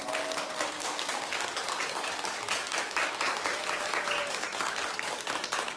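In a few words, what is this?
audience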